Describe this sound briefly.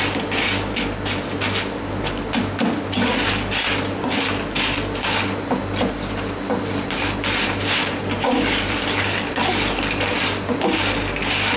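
Whole dry spices (dried red chillies, cardamom pods, cinnamon bark, bay leaves) being dry-roasted in a metal kadhai and stirred continuously with a spatula.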